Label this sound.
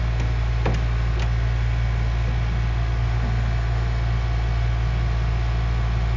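hum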